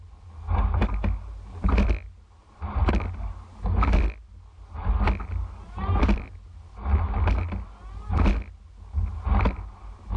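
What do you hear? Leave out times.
Eight-oared racing shell rowing hard.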